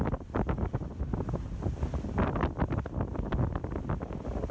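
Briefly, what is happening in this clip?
Wind buffeting the microphone in loud, uneven gusts aboard a cruise ship under way.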